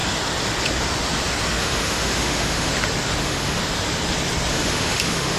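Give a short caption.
Steady outdoor background noise.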